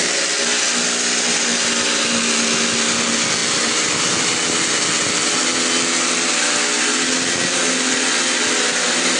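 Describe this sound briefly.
Corded electric jigsaw running steadily as its blade cuts a curve through white laminated particleboard.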